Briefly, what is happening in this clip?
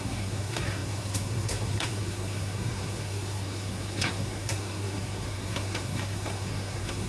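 Technics SL-MA1 turntable's front-panel buttons clicking under a finger as its automatic tonearm mechanism moves the arm.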